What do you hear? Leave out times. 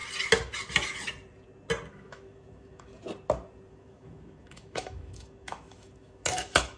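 Metal spoon stirring oat porridge in a stainless steel saucepan, clinking and scraping against the pot. First comes a run of quick separate clinks and taps.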